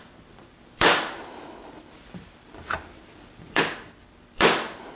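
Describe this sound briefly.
Thin sheet-steel truck door skin knocking sharply as it is pressed down by hand onto the door frame. There are six loud knocks at irregular intervals, each ringing briefly, with a few fainter ticks between them.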